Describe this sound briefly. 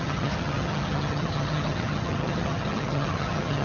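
Heavy diesel machinery running steadily: a wheel loader and a mobile wood chipper at work, a constant deep engine drone with a faint steady whine above it.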